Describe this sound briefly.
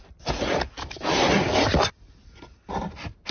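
Bursts of scraping and rubbing handling noise with a few sharp knocks. The sound cuts off abruptly to silence several times in between.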